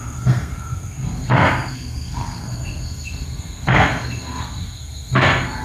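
Three sharp taps of a paintbrush, one to two and a half seconds apart, knocking spatters of watercolour paint onto the paper, over a faint steady high whine.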